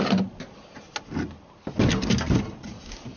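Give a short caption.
Handling noise at a workbench: a scattered series of short knocks and light rattles.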